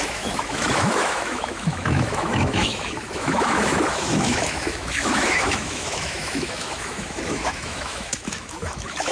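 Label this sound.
lake waves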